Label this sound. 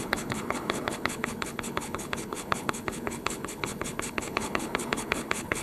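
pastel pencil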